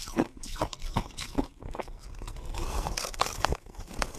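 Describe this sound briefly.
Close-miked crunching of a block of ice coated in matcha powder being bitten and chewed.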